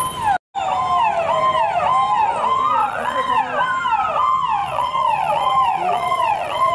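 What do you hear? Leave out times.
Several police sirens sounding together, overlapping.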